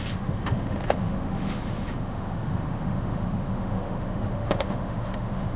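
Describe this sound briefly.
Crumpled paper napkins and wrappers rustling as they are pulled out of a car door pocket, with a few light clicks and knocks, over a steady low hum.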